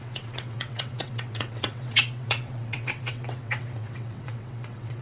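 Light, irregular clicks and ticks of fingernails picking at a small paper sticker and its backing, several a second, thinning out after about four seconds.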